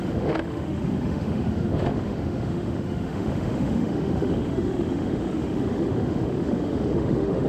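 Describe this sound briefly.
Motorcycle running steadily at cruising speed, its engine drone mixed with a constant rush of wind and road noise from riding.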